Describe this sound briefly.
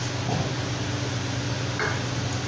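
Mustard seeds and urad dal heating in a little oil in an aluminium kadai: a faint steady sizzle with a few soft ticks, over a low steady hum.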